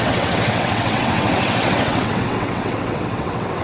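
Fast, swollen floodwater of a river in spate rushing past the bank, a steady rushing noise that eases a little about two seconds in.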